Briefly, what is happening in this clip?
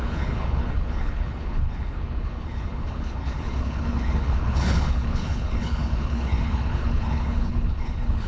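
Union Pacific freight train's diesel locomotives approaching and passing close by: a heavy, continuous engine rumble with a steady low drone that grows louder as the units draw level.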